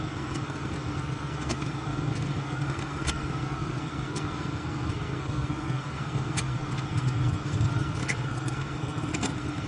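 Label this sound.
truck engine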